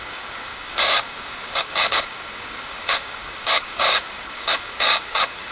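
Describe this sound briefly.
Loud steady hiss with frequent irregular crackling clicks and a faint steady whine underneath, like static.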